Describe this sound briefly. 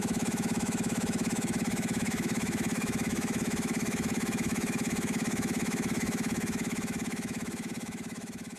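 Tractor-driven piston air compressor running steadily off the tractor's PTO shaft through V-belts, together with the tractor engine's steady hum.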